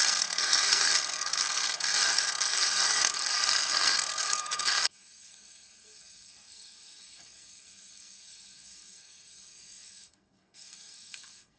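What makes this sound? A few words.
welder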